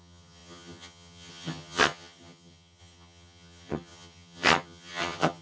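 Footsteps on a bare floor: a handful of separate, unevenly spaced steps, one about one and a half seconds in and a quicker run of them from about three and a half seconds in.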